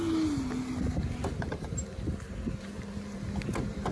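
Tesla Supercharger charging handle being handled just after unplugging, with two sharp clicks. Wind rumble on the microphone and a steady hum that steps down in pitch about a second in run underneath.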